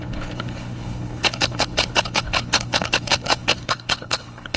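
Airsoft gun firing a fast, even string of shots, five or six a second, starting about one and a half seconds in and keeping on.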